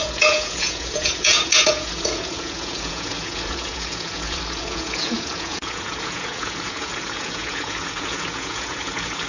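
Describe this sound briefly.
Vegetable stew sizzling and simmering steadily in a frying pan.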